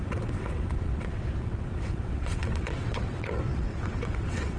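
Blue tape being pressed and smoothed by hand onto the end of a stainless pipe coupon: faint scattered crackles and small clicks, with two sharper ticks about two and a half seconds in, over a low steady room hum.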